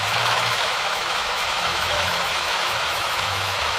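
Heavy rain falling on a car's windshield and roof, heard from inside the cabin, as a steady even hiss with a faint low hum from the car underneath.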